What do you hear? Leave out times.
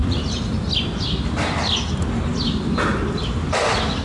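Small birds chirping outdoors.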